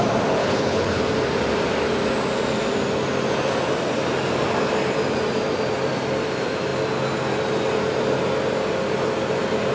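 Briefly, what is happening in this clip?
C-130 Hercules turboprop engines running on the ramp.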